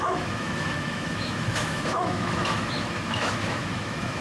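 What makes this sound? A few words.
dog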